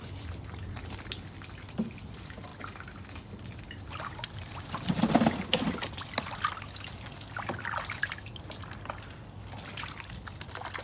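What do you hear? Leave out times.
Water dripping and trickling irregularly.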